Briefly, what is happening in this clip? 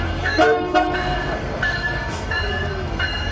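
Canadian Pacific Holiday Train's diesel locomotive passing, with a steady low engine rumble and a bell ringing in a fast, even beat.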